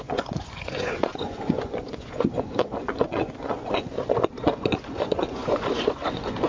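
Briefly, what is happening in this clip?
Close-miked eating: a person biting into and chewing a skewered, chili-powder-dusted snack, a dense, continuous run of small mouth clicks and smacks.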